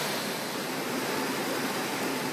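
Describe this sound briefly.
Carton folder-gluer running, a steady rushing machine noise.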